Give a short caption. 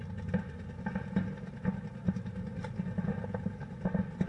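Airsoft BBs striking a plexiglass target shield close to the microphone in four rapid full-auto strings, a dense clatter of hits.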